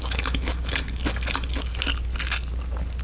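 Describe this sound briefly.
Close-miked biting and chewing of a grilled cheese sandwich, with the toasted crust crunching in many small crackles.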